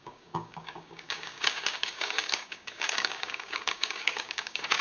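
Plastic sleeve of a US MRE flameless ration heater crinkling and crackling as it is handled and opened, in quick irregular crackles that start about half a second in.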